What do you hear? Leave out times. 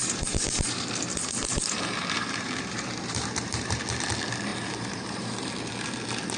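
Foil wrapper of a chocolate egg crinkling and crackling as it is peeled off by hand.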